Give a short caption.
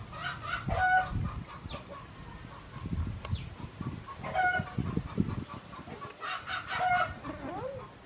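Chickens clucking and crowing, several separate calls spread through.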